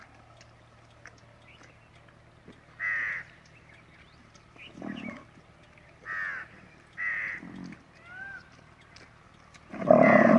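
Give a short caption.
Crows cawing again and again, short harsh calls spread through the stretch.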